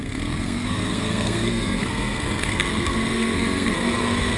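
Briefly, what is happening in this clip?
Bike riding along a snow-covered street: steady tyre and wind noise, with a low hum that rises and falls in pitch as the speed changes.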